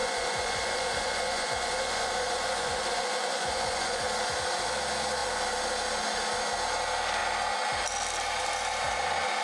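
Hot air popcorn popper running steadily, its fan blowing hot air through a load of green coffee beans at the start of a roast: an even whoosh with a faint hum underneath.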